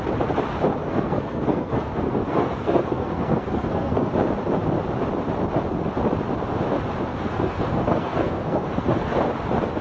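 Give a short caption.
Steady wind rush buffeting the microphone of a camera on a motorcycle riding at road speed, with vehicle noise beneath it.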